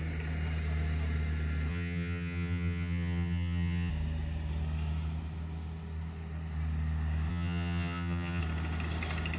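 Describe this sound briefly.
Komatsu D20 crawler bulldozer's diesel engine running steadily as the dozer works the dirt. The engine note swells and eases a few times, with some short clanks mixed in.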